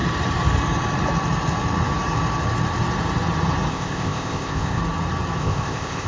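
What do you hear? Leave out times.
Dreame D10 Plus Gen 2 robot vacuum and its self-emptying base running.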